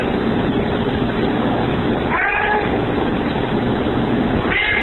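Domestic cat meowing three times: a brief meow, a longer one about two seconds in, and a short one near the end.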